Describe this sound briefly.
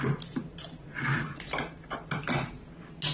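Irregular sharp metallic clicks and scrapes of an aluminium drink can's pull tab being pried and worked open by hand.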